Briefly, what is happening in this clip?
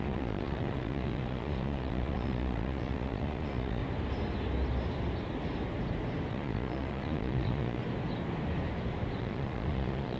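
Steady hum of distant city traffic, a low even rumble heard from high above the streets.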